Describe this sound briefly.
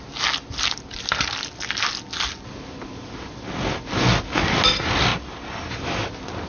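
A kitchen utensil clinking against a bowl several times.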